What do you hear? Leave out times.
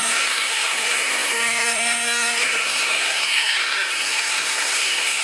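Electric hand planer running with a steady high motor whine.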